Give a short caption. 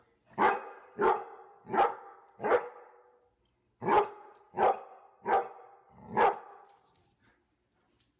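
A dog barking in play.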